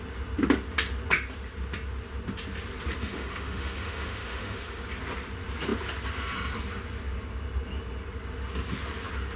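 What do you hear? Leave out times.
Inside an electric intercity train's driver's cab.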